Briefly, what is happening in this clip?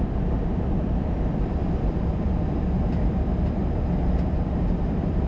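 Steady drone of engine and tyre noise heard inside the cab of a vehicle cruising at highway speed, with a constant low hum and no changes in pace.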